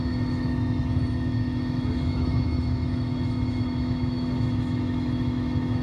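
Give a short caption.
Cabin noise of a Mil Mi-17 helicopter in flight, from its twin turboshaft engines and rotor: a loud, steady drone with a strong constant hum and several steady higher tones above it.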